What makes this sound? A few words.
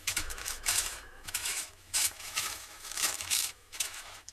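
chainmail rings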